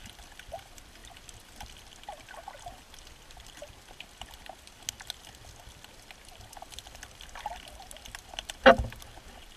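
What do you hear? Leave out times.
Underwater sound heard through a camera's waterproof housing: a muffled watery hiss that swells and fades in long patches, with scattered sharp clicks.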